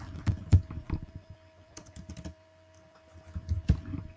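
Typing on a computer keyboard: quick keystrokes in three short runs, the first and last the busiest.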